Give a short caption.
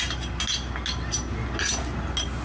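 Metal spoon and small stainless-steel spice bowl clinking: about a dozen light, ringing clinks.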